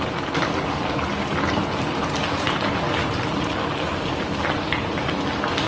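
Pot of meat and stockfish bubbling and sizzling in its own juices while it is stirred with a wooden spatula, with a steady crackling hiss and many small pops and scrapes. The meat is cooked through and ready.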